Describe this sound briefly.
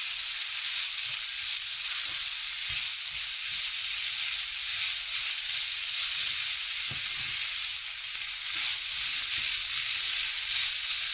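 Fried rice and vegetables sizzling in a shallow nonstick frying pan while being stirred and turned with a spatula. A steady high hiss, with occasional light scrapes and knocks of the spatula on the pan.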